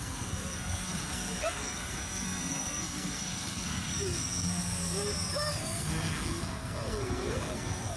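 Blade mCP X BL micro RC helicopter's electric motors and rotors whining, a thin high steady whine that dips briefly in pitch about five and a half seconds in, over a low rumble.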